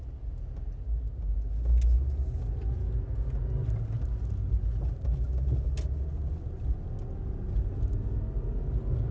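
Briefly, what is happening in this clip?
A car driving through town, heard from inside the cabin: a steady low engine and road rumble.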